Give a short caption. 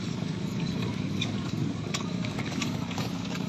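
Ride noise inside a small e-bike cab on a wet street: tyre hiss and spray on the wet road, with light rattling.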